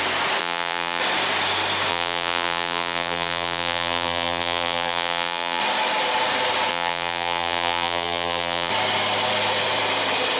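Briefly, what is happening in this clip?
Diesel engine of a loaded cargo barge running hard as it pushes through a sluice gate against a strong current, with water rushing and churning along the hull.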